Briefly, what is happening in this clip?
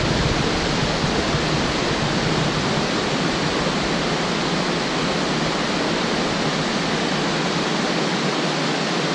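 A tall, 90-metre waterfall and the rocky cascades below it: a steady rush of falling water.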